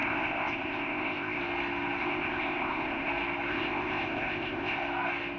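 Large stadium crowd cheering and applauding in a steady ovation for a departing player, with faint rhythmic claps near the end.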